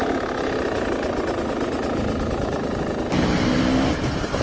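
Dirt bike engine running while riding on a dirt trail, mixed with wind noise on the microphone. About three seconds in the sound changes abruptly to a louder, steadier engine note.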